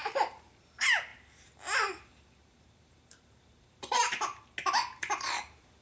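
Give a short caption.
Baby laughing in short bursts, several quick laughs.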